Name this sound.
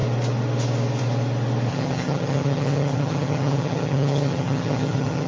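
exhaust fan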